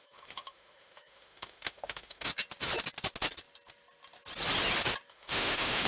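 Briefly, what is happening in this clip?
Cordless drill/driver running in short bursts as it drives screws into a softwood bench frame.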